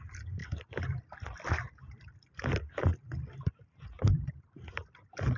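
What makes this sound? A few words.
water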